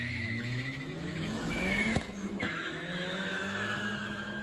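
Two cars launching off a drag-strip start line and accelerating hard away, engines revving with tyre squeal.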